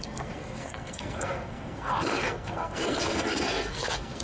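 Close-miked eating sounds: a person chewing and sucking on spiced sheep's head meat, in irregular bursts from about two seconds in, after a quieter start with a few small clicks.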